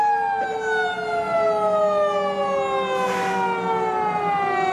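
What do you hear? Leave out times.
Fire apparatus mechanical siren winding up.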